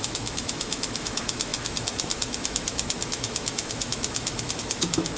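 Homemade Franklin electrostatic motor of ping-pong balls on drinking straws spinning on high voltage from a 25 kV multiplier, making a rapid, even, high-pitched ticking of about ten clicks a second.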